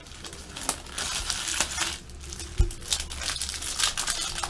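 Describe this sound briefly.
Trading-card pack wrappers crinkling and tearing open as cards are handled, in many short irregular crackles, over a faint steady low hum.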